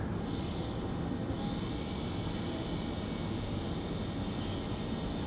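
Low-speed otological micro drill with a 0.7 mm diamond burr running steadily as it drills through the anterior crus of the stapes. It makes a faint, thin, steady whine that sets in under half a second in.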